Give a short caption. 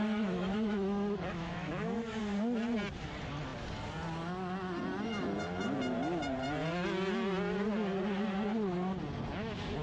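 125cc two-stroke motocross bike engine at race pace, its revs rising and falling over and over as the rider works the throttle and gears.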